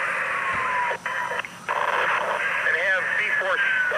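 Fire department radio traffic heard over a scanner: a narrow, hissy channel with a slow wailing siren tone in the background and a few garbled voice fragments. The transmission cuts out briefly twice, a little after a second in.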